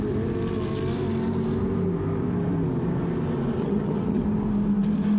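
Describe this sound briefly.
GT race car engine heard from on board, its note climbing hard under acceleration and sliding down under braking several times, with abrupt drops in pitch at the gearshifts.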